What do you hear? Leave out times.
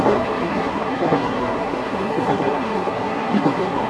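Running sound inside an old JNR SuHaFu 42 passenger coach: a steady rumble of wheels and bogies on the rails.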